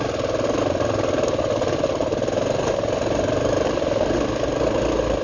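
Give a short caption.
Dirt bike engine running under constantly changing throttle on a rough trail.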